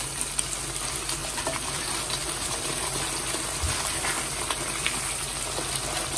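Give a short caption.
Chicken tikka pieces in a thick tomato masala gravy sizzling as they fry in a metal pan.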